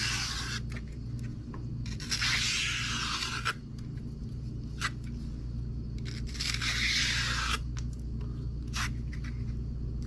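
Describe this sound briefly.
A kitchen knife strips the stringy outer skin off a spongy bạc hà (giant elephant ear) stalk, making a series of tearing strokes.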